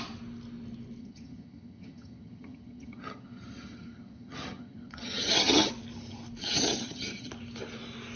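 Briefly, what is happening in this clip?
Metal chopsticks and spoon clinking sharply against a stainless steel pot.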